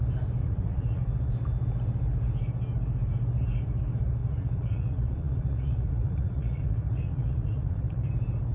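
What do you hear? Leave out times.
Steady low rumble that holds at an even level throughout, with a few faint light ticks above it.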